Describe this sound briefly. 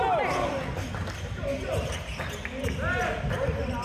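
A basketball being dribbled on a hardwood gym floor during a game, with sneakers squeaking and players calling out.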